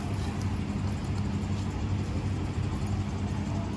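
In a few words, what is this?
motor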